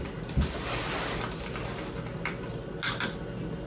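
Hands rubbing together briefly, then a few light clinks of a wire whisk against a metal pot of egg whites and sugar, the loudest about three seconds in.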